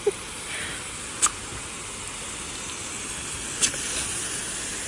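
Water hissing steadily from a garden hose's pistol-grip spray nozzle, with two short sharp clicks, one about one and a half seconds in and one near the end.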